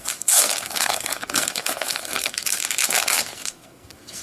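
Crinkling and rustling of card packaging being handled, a dense run of sharp crackles that dies away after about three and a half seconds.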